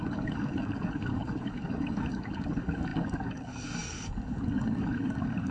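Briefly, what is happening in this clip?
A scuba diver breathing through a regulator underwater, heard inside a camera housing.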